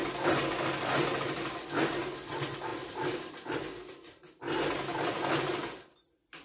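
Electric sewing machine running at speed as it stitches fabric, in two runs: a long one of about four and a half seconds, then after a short pause a second of about a second and a half. A short knock follows near the end.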